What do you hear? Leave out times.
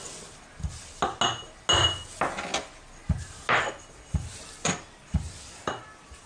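Kitchen clatter of dishes and utensils being handled and set down: about ten irregular knocks and clinks.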